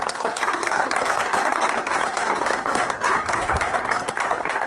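Audience applauding: many hands clapping at once at a steady level.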